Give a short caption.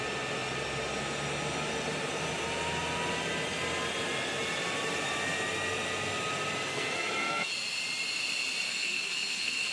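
F-15 Eagle's twin jet engines spooling up.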